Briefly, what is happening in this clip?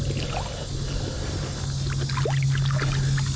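Shallow river water sloshing and splashing as a gloved hand feels around a submerged cash register, with short scattered splashes.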